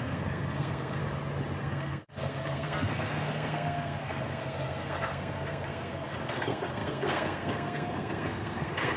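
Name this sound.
excavator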